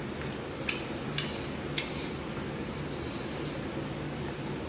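A few faint clicks and clinks of a small bowl and chopsticks being handled on a steel table, over a low steady background.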